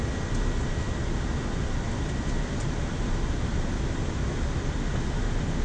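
Steady rushing flight-deck noise inside a Boeing 787-9 in flight on approach: airflow and air-conditioning noise, even and unchanging, with a faint high steady tone.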